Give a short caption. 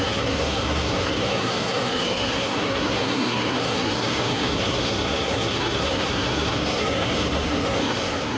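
Inside a Karosa B 961 city bus under way: a steady diesel engine and driveline drone with road noise, and whining tones that rise and fall as the bus changes speed.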